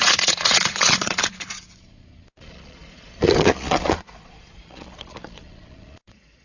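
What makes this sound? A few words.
car tyre crushing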